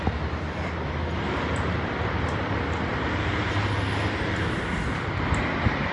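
Steady outdoor background noise: an even hiss over a low, constant engine-like hum.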